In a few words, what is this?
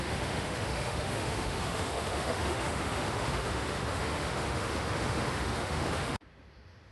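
waterfall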